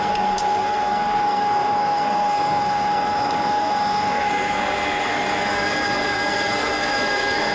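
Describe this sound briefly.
Capstan lathe turning a bar through a tangential roller box at 1,260 rpm, with coolant flowing over the cut: a steady machining noise carrying several constant whining tones.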